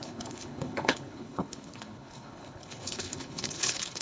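Thin plastic craft packaging crinkling as it is handled: one short rustle about a second in, then a dense run of crinkles and small clicks near the end.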